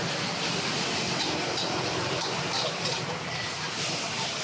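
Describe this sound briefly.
Wok stir-frying: minced pork and chillies sizzling in a steel wok over a high gas flame, while a metal spatula scrapes and knocks against the wok in quick, irregular strokes.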